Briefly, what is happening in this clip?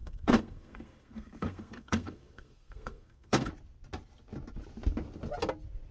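Irregular knocks, thuds and bumps of things being handled in a small boat cabin.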